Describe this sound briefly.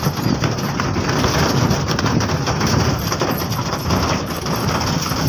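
Domestic pigeons pecking grain off a board and flapping among themselves.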